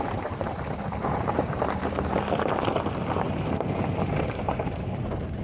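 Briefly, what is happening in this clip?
Car driving over a rough, damaged dirt road, heard inside the cabin: the engine hums steadily under the rumble of the tyres, with many small knocks and rattles from the bumpy surface.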